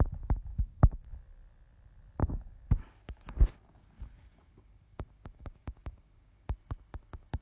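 Irregular taps and clicks of fingers typing on a smartphone's touchscreen keyboard, with a brief rustle about two and a half seconds in.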